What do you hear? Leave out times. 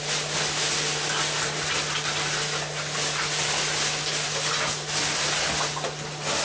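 Plastic rubbish sack rustling and crinkling in irregular bursts as trimmed-off offcuts are stuffed into it, over a steady low hum.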